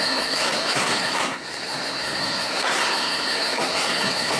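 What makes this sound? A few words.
cricket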